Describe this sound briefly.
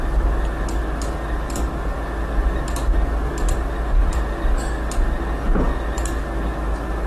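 Computer keyboard keystrokes and clicks, scattered and fairly faint.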